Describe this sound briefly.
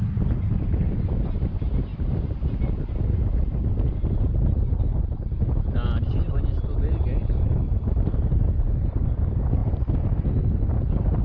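Car driving on a road with a steady, loud low rumble of road noise and wind buffeting the microphone.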